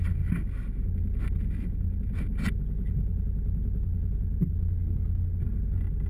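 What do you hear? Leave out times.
Small vehicle engine running.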